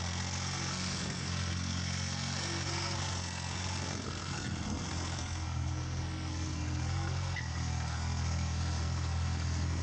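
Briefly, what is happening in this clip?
Fiorentini S38D ride-on sweeper's Kubota three-cylinder diesel engine running steadily as the machine drives.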